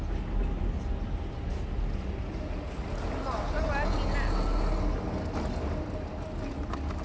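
Steady low rumble of wind buffeting the microphone outdoors, with a brief high-pitched warbling sound about three and a half seconds in.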